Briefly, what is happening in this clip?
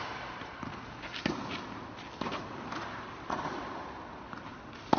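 Tennis rally.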